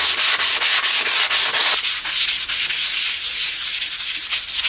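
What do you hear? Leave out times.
Steel meat-cleaver blade being hand-sanded with quick back-and-forth strokes, a steady rapid scrubbing.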